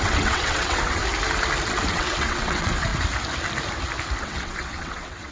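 Fountain jets splashing into a stone basin: a steady rush of falling water that fades out near the end.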